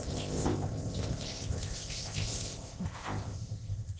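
Running water, a steady splashing hiss that fades out about three and a half seconds in.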